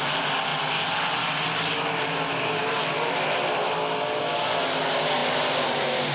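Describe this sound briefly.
A field of dirt-track stock cars racing around the oval, several engines running hard at once, their pitch rising and falling continuously as they lift and accelerate through the turns.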